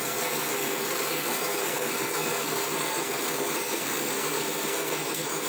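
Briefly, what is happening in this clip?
Electric mixer grinder with a steel jar running loudly, grinding a wet green chutney of coriander, raw mango and green chillies.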